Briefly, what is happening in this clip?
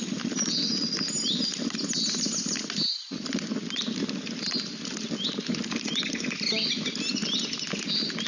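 Campfire of burning logs crackling and popping steadily over a low rush of flame.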